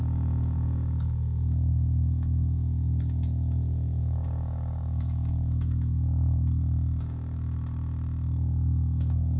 tube radio shortwave longwave noise low hum
Low hum noisy signal, captured on an old tube radio with a long antenna.